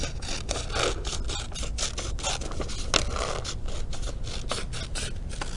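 Scissors cutting construction paper into a wavy strip: a steady run of short, irregular snips.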